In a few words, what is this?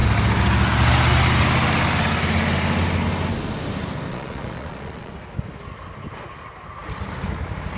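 bus engine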